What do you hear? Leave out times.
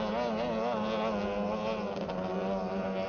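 18 hp outboard motors of racing tunnel boats running flat out, a continuous engine note whose pitch wavers as the boats pass.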